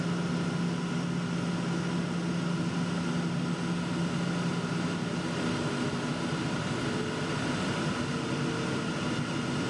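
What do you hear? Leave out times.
Cabin noise of a Boeing 737-900 heard from a window seat over the wing while descending: a steady rush of air with the hum of its CFM56-7B turbofans.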